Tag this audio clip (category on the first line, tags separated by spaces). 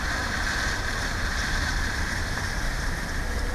Soundscapes > Nature
field-recording data-to-sound modified-soundscape weather-data sound-installation nature Dendrophone artistic-intervention raspberry-pi phenological-recording alice-holt-forest natural-soundscape soundscape